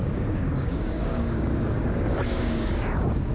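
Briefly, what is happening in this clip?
Supercharged four-stroke engine of a Yamaha GP1800R jet ski running underway at cruising speed, its note wavering slightly, over the rush of water and wind buffeting the microphone.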